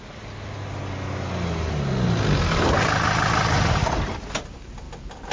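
A vehicle engine drives up, rising in pitch in steps as it accelerates and growing loud, then drops away as it pulls up. Near the end come a few sharp thuds.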